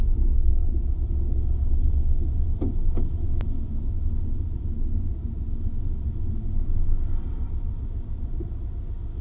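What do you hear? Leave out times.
A car driving: the low, steady engine and road rumble of a Citroën C4 Picasso's 1.6 HDi turbodiesel, heard inside its cabin while running with its engine oil drained.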